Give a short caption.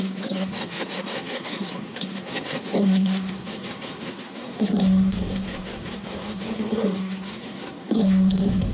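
Seasoning shaken from a shaker bottle over raw fish fillets in a plastic bowl: a stretch of quick rattling shakes, with a few knocks as the bottle and fillets are handled. A steady low hum runs underneath.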